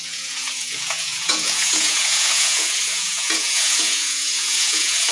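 Sliced onions, green chillies and bay leaves sizzling in hot oil in an iron kadhai during the tempering stage, the hiss getting louder about one and a half seconds in. A few short scrapes of a spoon stirring them through the oil.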